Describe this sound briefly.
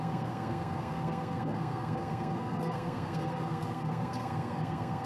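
Room air conditioner running: a steady low hum over an even hiss.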